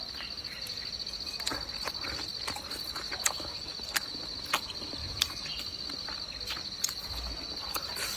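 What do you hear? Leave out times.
Wet chewing and lip-smacking clicks from a person eating a soft, glutinous cake in chili sauce.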